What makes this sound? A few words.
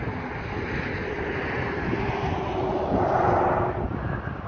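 car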